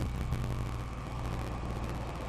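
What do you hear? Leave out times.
BMW M3 GT4 race car's V8 idling with a deep, steady rumble.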